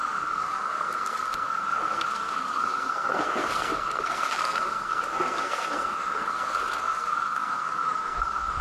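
Steady high-pitched drone of a Brood X periodical cicada chorus, with water splashing and gurgling around a hand in a stream from about three to five seconds in as a fish is released.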